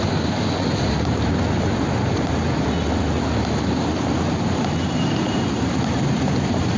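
Steady outdoor city traffic ambience: a low, even rumble of road traffic, with faint sharp ticks about every second.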